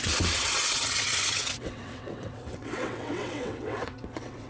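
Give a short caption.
Plastic shrink wrap being cut with scissors and torn and crinkled off a zippered hard-shell case. A few light clicks first.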